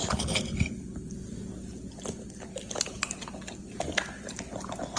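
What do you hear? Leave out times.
Close-up tableware sounds: gravy spooned and dripping onto a pork shoulder, and a metal fork clinking and scraping on a ceramic plate.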